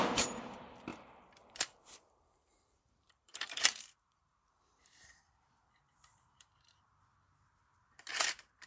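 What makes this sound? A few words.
rifle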